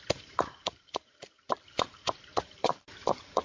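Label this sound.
knife chopping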